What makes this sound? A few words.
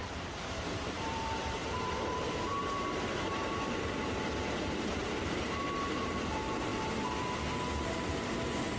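electric train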